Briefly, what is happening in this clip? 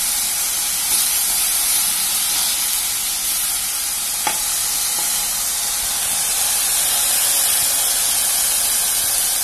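Spice-coated pineapple spears sizzling in ghee in a nonstick frying pan: a steady, high hiss, with a few light clicks of the spatula against the pan.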